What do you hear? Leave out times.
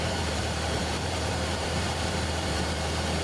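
Cessna 172's piston engine and propeller running steadily in cruise, heard inside the cabin as an unbroken low drone with wind rush over it.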